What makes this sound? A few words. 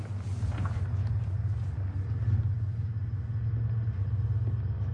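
rumble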